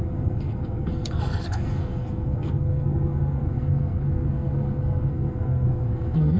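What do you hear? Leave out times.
Someone eating soft frozen custard with a plastic spoon.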